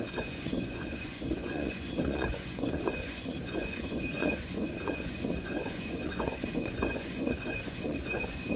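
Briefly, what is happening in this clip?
Basalt stone hand mill (quern) turned steadily by its wooden handle: the upper millstone grinds on the lower one with a continuous gritty rumble and many small crackles as grain is ground to meal.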